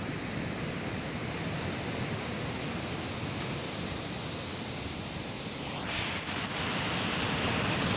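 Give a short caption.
Ocean surf breaking on a sandy beach.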